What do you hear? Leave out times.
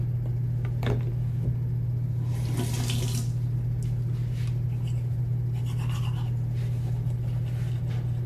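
A manual toothbrush scrubbing teeth, in short noisy bouts over a steady low hum, with a few light clicks.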